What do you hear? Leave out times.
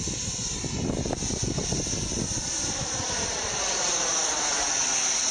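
Radio-controlled scale model A-10 jet flying, its engines giving a steady high whine.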